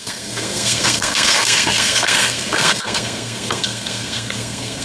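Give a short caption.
A grizzly bear cub and a goldendoodle play-wrestling on a tile floor, the cub mouthing at the dog's neck and fur: rustling, scuffling and wet mouthing sounds with scattered sharp clicks, over a steady low hum.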